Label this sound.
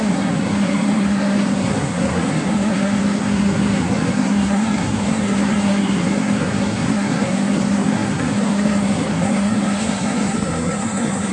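machine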